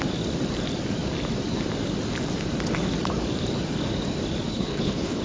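Wood campfire crackling with scattered small pops, the sharpest about two and a half seconds in, over a steady low rumble, with faint insects chirping.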